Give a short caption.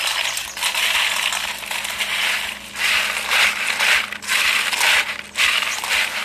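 Freshwater snails poured into a stainless steel bowl, their shells clattering against the metal. After a short lull, a dense rattling and clicking of shells goes on as hands stir and sort them in the bowl.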